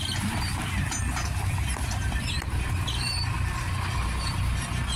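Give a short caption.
Sonalika DI 740 tractor's diesel engine running steadily with a low rumble while it works the hydraulic tipper, raising a trailer full of soil and tipping the load out.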